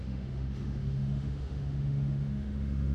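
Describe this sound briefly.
A car driving past close by.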